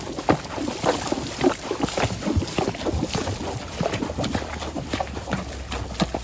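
Horses' hooves splashing through a shallow creek at a walk: a steady run of irregular splashes and knocks as the hooves lift and set down in the water.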